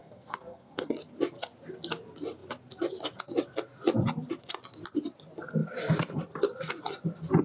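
Close-up chewing and lip-smacking of two people eating roast chicken by hand: a quick, uneven run of wet smacks and clicks, with a short hissy slurp or breath about two-thirds of the way in.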